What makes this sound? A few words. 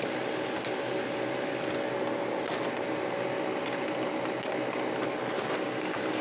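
ratchet wrench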